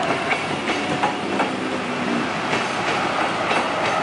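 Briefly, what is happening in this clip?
Prambanan Ekspres diesel multiple unit passing close by: a steady engine drone under wheels clicking over the rail joints.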